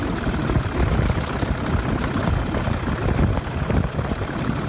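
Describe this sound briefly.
Class 37 diesel locomotive's English Electric V12 engine working hard under power as it pulls away, heard close alongside the engine room.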